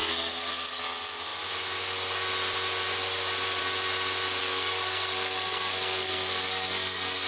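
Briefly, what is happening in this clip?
A woodworking power tool's motor runs steadily while cutting wood, having just spun up.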